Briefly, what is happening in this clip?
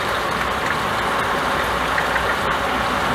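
Steady rain falling on a window, an even hiss with scattered single drops ticking now and then.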